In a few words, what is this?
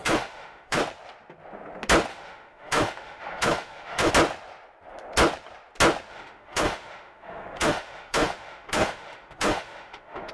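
rifle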